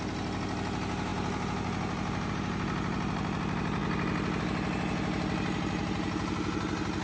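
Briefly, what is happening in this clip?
Two-cylinder diesel engine of a 20 kVA open generator set running steadily at a constant speed, with an even, rapid firing beat.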